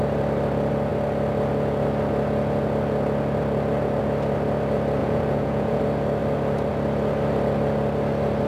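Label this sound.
engine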